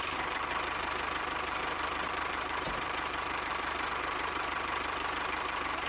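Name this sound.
tractor engine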